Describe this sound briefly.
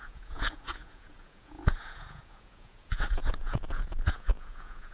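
Handling noise on an action camera's built-in microphone: rubbing, scraping and clicks.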